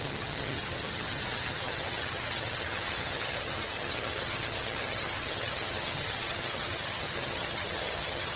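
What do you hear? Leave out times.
Heavy rain pouring steadily on flat concrete rooftops.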